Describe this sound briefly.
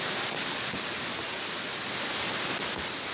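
Heavy rain falling on hard bare ground.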